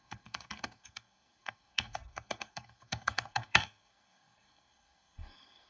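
Typing on a computer keyboard: a short run of keystrokes about half a second in, then a longer, quicker run ending in one louder key press about three and a half seconds in. A single soft thump comes near the end.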